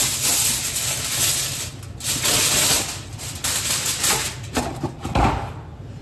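Aluminum foil crinkling and rustling in irregular bursts, with a single thump about five and a half seconds in.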